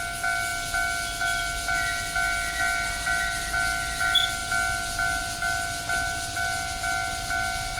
忠義里, Zhongli Dist., Taoyuan City - in the Railroad Crossing
Factory sound, Cicada cry, Traffic sound, The train runs through, Railroad Crossing